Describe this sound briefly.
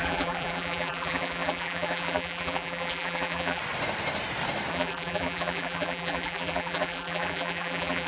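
Humsafar Express of LHB coaches, hauled by an electric locomotive, passing close at speed: a steady rush of steel wheels on rail with a rapid clickety-clack over the rail joints.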